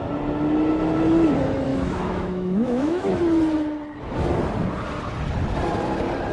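Ducati Scrambler motorcycle engine racing through traffic, its pitch climbing and dropping, with a sharp rise about two and a half seconds in, and cars rushing past.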